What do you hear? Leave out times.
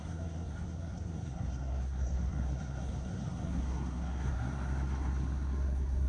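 Engine of a 1998 Saleen XP8 SUV running at idle and low speed as it is driven down off a car trailer.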